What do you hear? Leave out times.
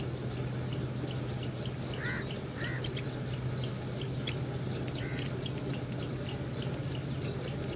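Small birds chirping in a dense run of short, quick, high notes, with a few lower calls now and then, over a steady low hum.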